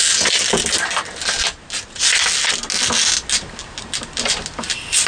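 Twisted plastic water bottle crinkling and crackling in the hands as it is held under pressure and its cap is unscrewed: a run of irregular sharp crackles and rustles.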